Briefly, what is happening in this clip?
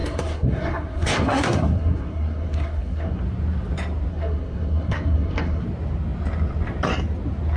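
Scattered metallic clinks and knocks of a hoist chain and an engine being lifted out of a race car's engine bay.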